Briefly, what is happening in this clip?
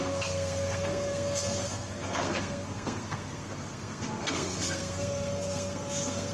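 Komatsu PC210 excavator's diesel engine running under load.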